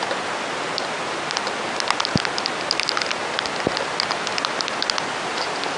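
Heavy rain pouring with a steady hiss. From about one and a half to four and a half seconds in, a flurry of sharp taps comes from big drops striking close to the microphone.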